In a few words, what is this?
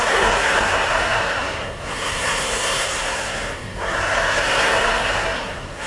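breathing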